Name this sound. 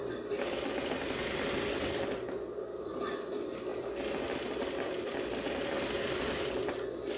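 sewing machine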